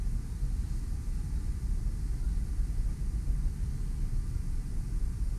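Steady low rumbling noise with a quick, uneven flutter and no separate events.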